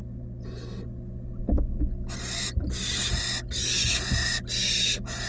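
Barn owl nestlings giving hissing, rasping begging calls: one short hiss about half a second in, then a run of five longer hisses from about halfway, with brief gaps between them. Soft bumps from the birds moving on the nest box floor and a steady low hum sit underneath.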